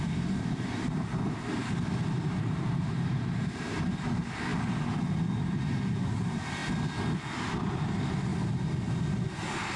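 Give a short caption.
Shockwave jet truck's jet engines running hard with afterburners lit: a loud, steady jet rush with repeated surges.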